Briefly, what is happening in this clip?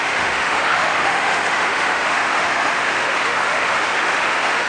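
Audience applauding after an orchestral concert performance.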